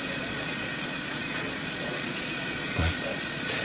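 Smoke evacuator drawing air through its nozzle held next to the skin: a steady hiss, with a soft bump about three seconds in.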